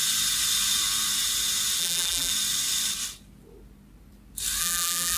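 Small DC motor of a Hornby Class 56 OO gauge model locomotive, powered by a battery, spinning freely with a steady high whir. It cuts out for about a second near the middle and then runs again. It spins now that its brush springs have been stretched so the brushes touch the commutator.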